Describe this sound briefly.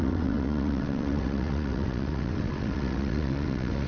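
Quad bike (ATV) engine running as it is ridden, its note rising and falling with the throttle.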